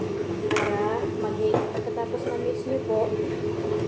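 Brief bits of a woman's speech over a steady hum, with one sharp knock a little under two seconds in.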